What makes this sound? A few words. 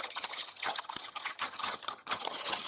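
card wrapper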